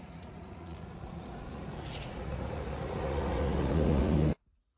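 Low rumbling noise that grows steadily louder for about four and a half seconds, then cuts off abruptly.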